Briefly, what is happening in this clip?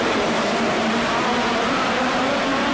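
Several midget race cars' four-cylinder engines running hard at once. Their pitch keeps rising and falling, one over another, as the cars go into and out of the turns, loud and unbroken throughout.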